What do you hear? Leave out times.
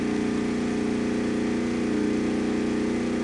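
Microwave oven running with a steady hum.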